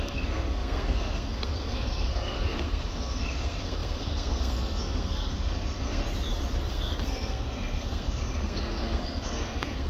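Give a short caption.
Small birds chirping in short, repeated notes over a steady low rumble of background noise.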